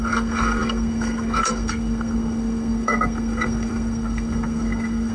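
Metal tools clinking against a truck's front wheel hub as a long socket wrench is worked on it: one sharp clink about one and a half seconds in and a few lighter ones later, over a steady low hum.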